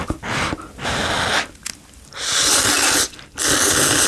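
Instant cup ramen noodles being slurped up in a series of long, loud slurps, the last two the loudest.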